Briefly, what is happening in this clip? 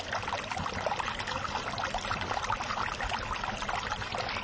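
Water poured in a steady stream into a small shallow pond of water, splashing on the surface as it fills.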